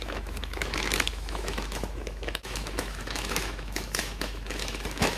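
Plastic courier mailer bag crinkling and rustling as fingers pull at its sealed edge, with a sharper crackle about five seconds in.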